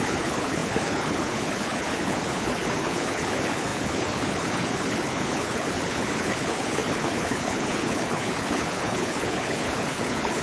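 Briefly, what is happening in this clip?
Steady rushing of water: an even, unbroken wash of noise with no rise and fall of separate waves.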